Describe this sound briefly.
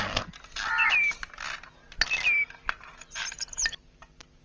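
Workshop clicks and metallic clinks, with small birds chirping in quick repeated trills and a few single calls.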